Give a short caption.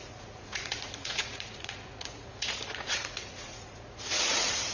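Crinkling of a plastic mix packet being shaken and handled, a run of sharp little crackles.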